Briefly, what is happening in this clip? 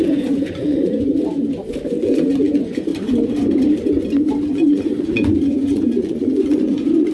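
Many racing pigeons cooing at once, a continuous overlapping chorus of low wavering coos. These are widowhood cocks calling to their hens.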